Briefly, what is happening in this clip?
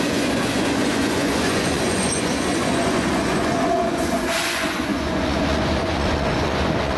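Freight train's lumber-laden centerbeam flatcars rolling past with wheels clacking over the rail joints.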